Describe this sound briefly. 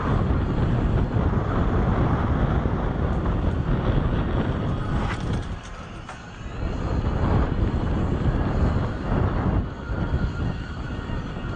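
Wind buffeting the microphone of a camera on a mountain bike and the rumble and rattle of tyres on a dirt singletrack, riding fast downhill.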